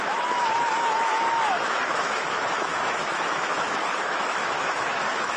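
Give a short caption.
Audience applauding steadily.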